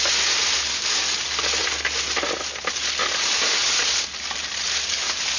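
Paper food wrapping and a cardboard takeaway box crinkling and rustling close to the microphone as they are unwrapped and handled, a loud, dense crackle with many small crunches.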